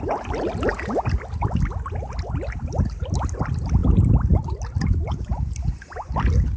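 Wet mud and water gurgling and sloshing as someone wades through it in boots, with a dense run of quick bubbling pops and low thuds.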